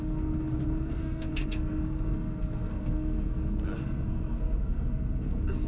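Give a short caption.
An engine running at a constant speed: a steady low rumble with an unchanging hum that holds throughout.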